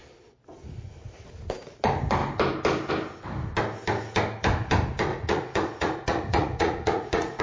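A faint scrape, then from about two seconds in steady hammer taps, about three a second, knocking a chisel into the wooden door edge to outline a hinge mortise.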